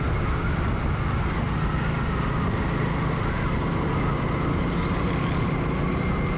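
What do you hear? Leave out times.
Motorcycle cruising steadily: a low, even engine drone with a thin steady high whine, under heavy wind rumble on the microphone.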